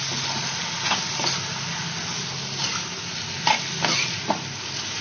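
Steel spoon stirring spiced kakdi (cucumber) sabzi in a metal pan, over a steady sizzle of frying, with a few knocks and scrapes of the spoon against the pan.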